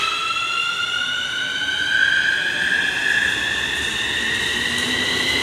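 Keikyu 1000 series electric train accelerating away from the platform. The inverter-driven traction motors give a whine of several stacked tones that climbs steadily in pitch as the train speeds up, over a building rumble of wheels on rail.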